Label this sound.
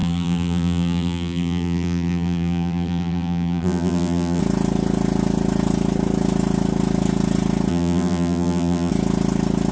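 lawn tractor engine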